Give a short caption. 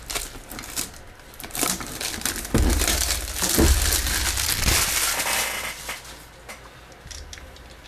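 Clear plastic shrink wrap being torn and peeled off a cardboard box: irregular crinkling and tearing.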